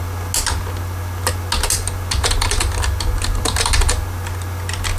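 Typing on a computer keyboard: irregular keystroke clicks, several a second, over a steady low hum.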